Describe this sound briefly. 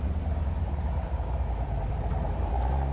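Supercharged 454 big-block V8 of an off-road tow truck running at low speed on a rock trail.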